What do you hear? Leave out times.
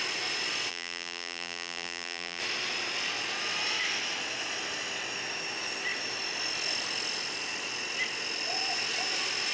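Align T-REX 250 electric RC helicopter in flight: a steady high-pitched whine from its motor and rotors, wavering slightly in pitch as it manoeuvres.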